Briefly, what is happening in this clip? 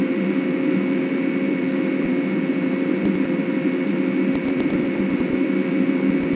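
Steady mechanical hum of room noise, even throughout, with a faint high whine over it and a few faint ticks.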